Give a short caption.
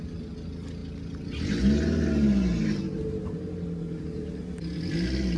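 A motor vehicle engine running steadily.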